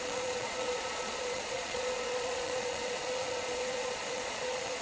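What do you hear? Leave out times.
Blacksmith's forge fire burning under forced air: a steady rushing whir from the forge's blower with a constant hum running through it.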